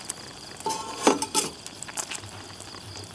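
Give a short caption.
Eggs frying in a hot skillet on a camping stove.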